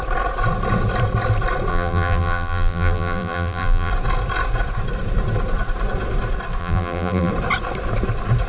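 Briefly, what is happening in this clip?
Underwater ambience picked up by a submerged camera: a steady low rumble and hum, with gurgling water and a few dull thumps.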